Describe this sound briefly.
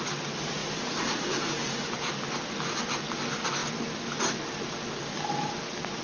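Graphite pencil scratching faintly on sketchbook paper as words are handwritten in short strokes.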